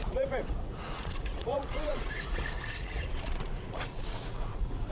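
Spinning reel being cranked, a mechanical whirring in spells over steady wind noise on the microphone.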